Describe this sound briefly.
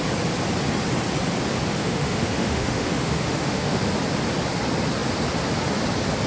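A waterfall rushing steadily, white water pouring over boulders into a rocky stream.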